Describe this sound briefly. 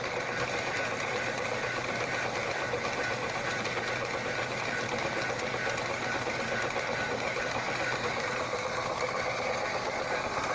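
Working live-steam model marine engine plant running under steam: the small model steam engine turning over at a steady pace, a fast, even clatter with hiss.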